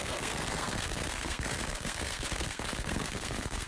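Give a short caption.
A hanging string of firecrackers going off in a rapid, continuous crackle of bangs.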